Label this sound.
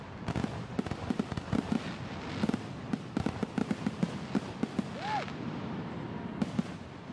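fireworks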